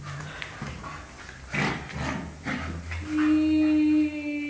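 Staffordshire bull terrier and German shepherd puppy play-fighting: short sharp barks and scuffles, then about three seconds in a long, low call held for about a second that fades and slowly drops in pitch.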